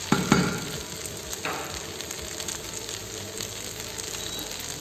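Stir-fried noodles sizzling steadily in a frying pan, with a few knocks of a wooden spatula against the pan in the first two seconds as the stirring ends.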